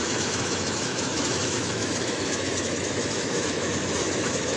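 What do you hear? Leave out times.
Rice combine harvester running steadily: a loud, even mechanical noise.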